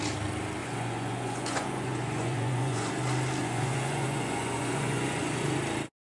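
A small step-through motorbike's single-cylinder engine running steadily at low speed as it is ridden slowly, with a few light clicks. The sound cuts off suddenly near the end.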